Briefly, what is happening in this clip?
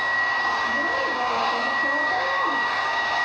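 Handheld electric hair dryer running steadily, blowing air with a constant high motor whine over its rushing noise.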